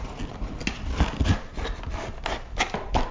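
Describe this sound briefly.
Cardboard chemistry-kit box being closed and handled on a table: the lid flaps scraping shut, with a scatter of light taps and knocks.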